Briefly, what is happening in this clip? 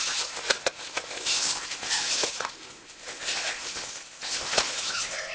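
Bags of ice being torn open and emptied into bins.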